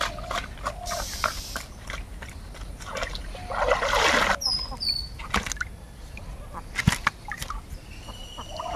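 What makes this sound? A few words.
water splashing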